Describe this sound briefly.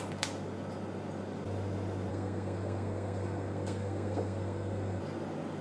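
Steady low hum of room noise.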